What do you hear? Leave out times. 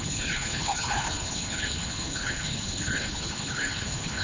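Tropical rainforest ambience: a steady high-pitched insect drone under bird calls.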